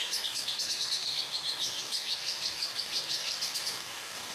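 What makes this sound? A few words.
lovebird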